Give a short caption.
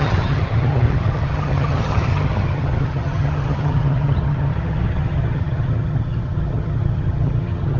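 Car being driven, with a steady low engine and road rumble.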